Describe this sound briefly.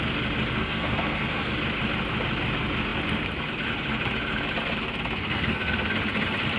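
Fishing boat's engine running steadily at idle, over a constant hiss of rain and sea.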